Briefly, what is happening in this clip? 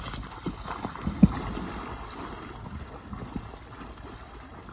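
Shallow river water lapping and sloshing.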